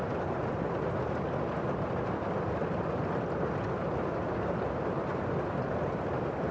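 Heavy rain heard from indoors: a steady, muffled hiss with little high treble and no separate drops or impacts standing out.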